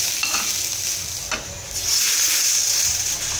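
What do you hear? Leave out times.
Sliced garlic and cumin seeds sizzling in hot oil in a frying pan as they fry toward golden brown, stirred with a metal slotted spatula that clicks against the pan a couple of times.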